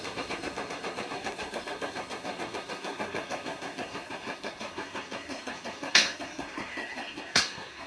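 A small engine or machine runs with a rapid, even pulse of about eight beats a second, fading over the last few seconds. A few sharp clinks come near the end.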